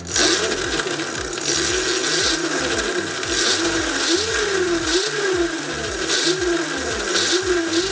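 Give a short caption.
Car alternator converted to an electric go-kart motor starting up and running, spinning the chain and a 3D-printed sprocket.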